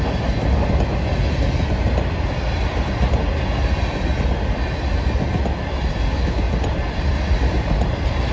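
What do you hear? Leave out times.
Freight train of covered hopper cars rolling past on the rails.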